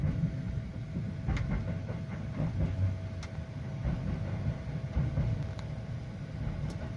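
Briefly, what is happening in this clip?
Interior running noise of the Sunrise Seto sleeper train (JR 285 series) pulling into a station.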